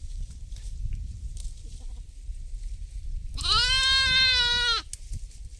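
A single high-pitched bleat from a young animal of the goat and sheep flock, about a second and a half long, rising slightly and dropping off at the end.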